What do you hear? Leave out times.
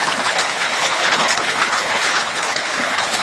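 Heavy rain mixed with hail pelting down, a steady loud hiss full of sharp ticks from hailstones striking.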